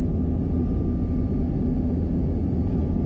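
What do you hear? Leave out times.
Cabin noise inside a CRJ200 regional jet on approach: a steady rumble of airflow and of the rear-mounted GE CF34 turbofans, with a constant engine whine.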